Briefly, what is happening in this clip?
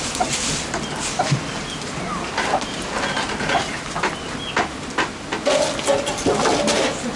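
Domestic fowl clucking, with a small bird chirping in a long series of short high notes and a few sharp knocks.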